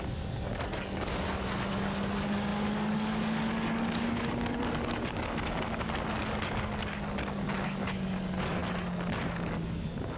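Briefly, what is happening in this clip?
Motorcycle engine running at a steady cruise under heavy wind noise on the microphone.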